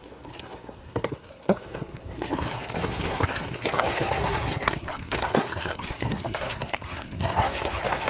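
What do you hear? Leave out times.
Water sloshing and splashing as whole raw chickens are washed by hand in a large aluminium pot, in long bursts that swell and fade.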